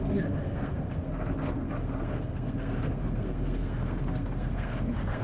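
Steady low rumble of a coach bus running, heard from inside the passenger cabin.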